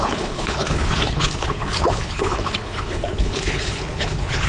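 Wind and water noise aboard a small wooden outrigger boat on choppy sea, with a steady low rumble and a few light knocks, the clearest about halfway through.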